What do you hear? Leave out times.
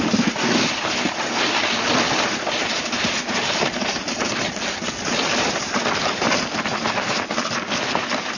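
Sled sliding fast over packed snow: a continuous scraping hiss from the runners, with many small knocks and rattles from bumps in the snow.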